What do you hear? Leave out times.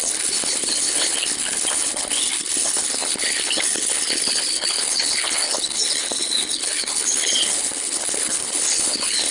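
Birds chirping and calling in short, repeated phrases over a steady high-pitched hiss.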